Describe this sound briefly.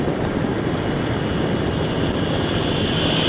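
The electric motor and propeller of a small RC motor glider (Eachine Razor 1200mm) passing the microphone in flight.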